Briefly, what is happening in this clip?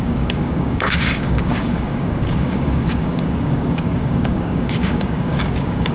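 Pages of a glossy album photobook being turned by hand.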